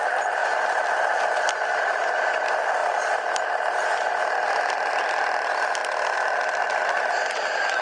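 Tamiya Scania radio-controlled model truck driving, heard from a microphone mounted on the truck: a steady mechanical drone with rattling and a few sharp ticks.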